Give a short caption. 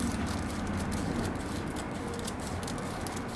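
Scissors cutting through a paper sewing pattern: a continuous run of short, crisp snips and paper crackle.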